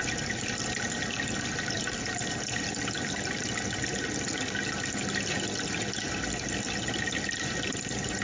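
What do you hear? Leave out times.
Aquarium water bubbling and trickling steadily, with a fine crackle of small air bubbles breaking at the surface.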